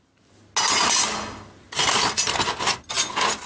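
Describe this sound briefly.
Scrap steel offcuts and saw-blade pieces clinking and scraping against each other and the metal tray as a gloved hand rummages through them.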